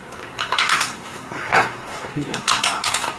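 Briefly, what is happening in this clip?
Scattered clicks and small plastic clatters of a handheld multimeter being handled as its batteries are fitted and the battery compartment closed.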